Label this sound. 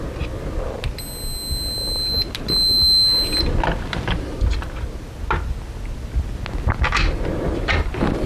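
multimeter beeper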